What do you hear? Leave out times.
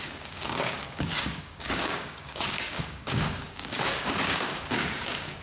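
Leather boots stamping on and grinding a large sourdough loaf.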